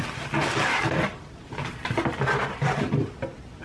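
A package being opened by hand: scattered rustling and handling of the packaging, with a sharp knock about a second in.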